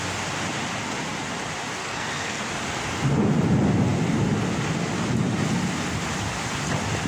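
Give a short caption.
Heavy rain pouring steadily during a thunderstorm.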